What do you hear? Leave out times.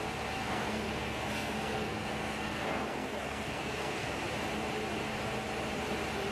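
Steady mechanical hum over a constant wash of background noise, with no distinct single event.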